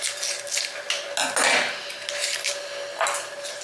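Clinks and knocks of a drinking glass and kitchen things being handled while a drink is mixed, with one louder noisy burst about one and a half seconds in.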